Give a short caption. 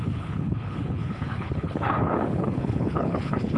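Small motorcycle engine running steadily during a ride, with road and wind noise, a low continuous hum and a thin steady whine on top.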